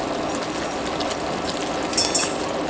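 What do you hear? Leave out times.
Sugar syrup for hard candy boiling in a pot.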